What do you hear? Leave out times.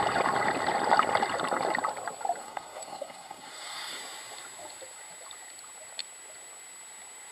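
Scuba diver's exhaled breath bubbling out of the regulator underwater.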